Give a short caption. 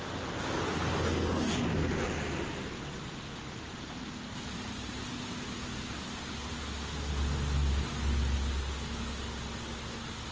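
Water running steadily over a small rocky cascade in a stream.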